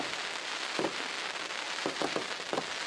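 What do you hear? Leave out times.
Fireworks display: a continuous barrage of bangs from bursting aerial shells over dense crackling.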